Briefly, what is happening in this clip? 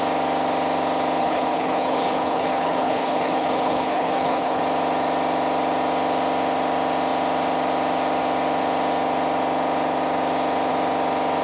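Paint spray gun hissing as air and paint are sprayed, cutting out briefly several times as the trigger is let off, over the steady hum of an air compressor running.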